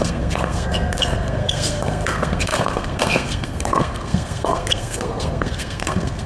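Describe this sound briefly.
A pickleball rally: paddles pop against the hollow plastic ball and the ball bounces on the hard court. There are more than a dozen sharp, irregularly spaced hits, some with a short hollow ring.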